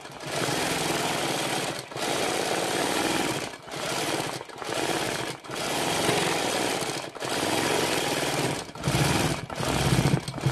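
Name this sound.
quilting machine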